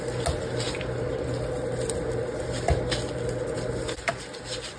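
Gloved hands quietly handling sliced tri tip on a wooden cutting board: soft squishes and three light taps, the sharpest about three seconds in, over a low steady hum.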